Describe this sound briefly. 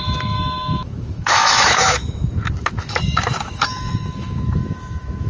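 Homemade cordless cutter built from an old angle grinder, cutting tree branches. Its motor runs in five bursts with short pauses between.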